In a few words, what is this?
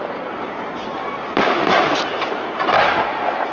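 fireworks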